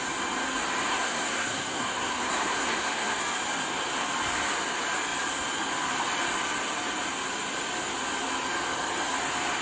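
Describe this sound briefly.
Cordless stick vacuum cleaner running steadily: a constant motor whine over the rush of air as it is pushed across a tiled floor.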